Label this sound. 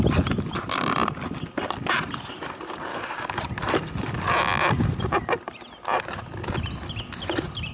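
cardboard box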